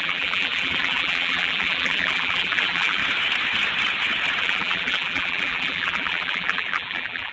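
Audience applauding: a steady, even clapping that eases off slightly near the end.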